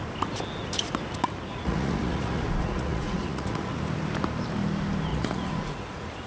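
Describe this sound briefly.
Tennis ball struck by rackets and bouncing on a hard court: sharp pops spread irregularly through rallies.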